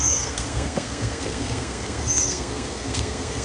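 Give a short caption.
Tape and plastic wrapping on a parcel being cut and torn open by hand: scattered crinkles and clicks, with six short high squeaks spread through it. A steady low hum runs underneath.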